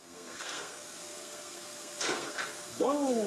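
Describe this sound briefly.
Titanium Plasma 45 plasma cutter cutting steel plate.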